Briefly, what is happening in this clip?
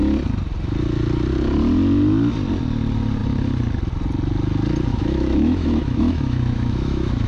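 Husqvarna FE 501's single-cylinder four-stroke engine running under a rider on a trail, its pitch rising and falling again and again as the throttle is opened and rolled off.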